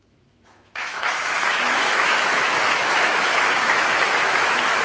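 About a second of near silence, then a large concert audience starts applauding all at once and keeps on clapping steadily.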